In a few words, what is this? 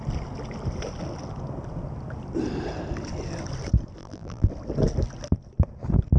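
fish splashing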